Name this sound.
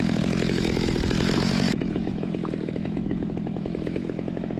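chainsaw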